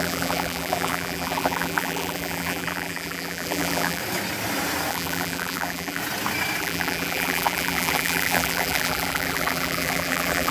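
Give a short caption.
Toyota Hilux pickup's engine running as the truck drives slowly past at low speed and pulls off the dirt road.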